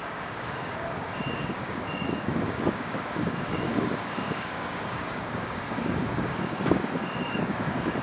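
A vehicle's reversing alarm beeps at one high pitch, about three beeps every two seconds, over the rumble of lorry engines as trucks drive off a ro-ro ferry's stern ramp onto the quay.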